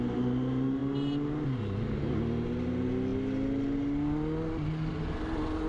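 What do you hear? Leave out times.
Motorcycle engine heard from the rider's seat, pulling steadily with its pitch slowly climbing.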